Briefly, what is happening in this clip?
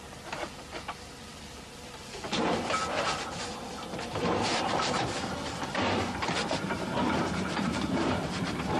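Stephenson's Rocket steam locomotive (replica) running along the track. A quieter steady running noise comes first.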